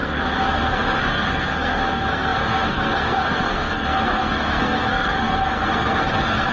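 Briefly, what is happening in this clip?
Motorcycle cruising at a steady speed: a constant rush of wind and road noise over the engine's steady running, with a faint steady whine underneath.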